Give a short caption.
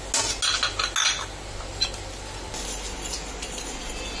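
A metal fork and ceramic bowls clinking.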